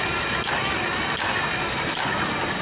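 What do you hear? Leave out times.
Cordless drill running, turning a plywood coil-winding jig that winds wire onto a generator coil.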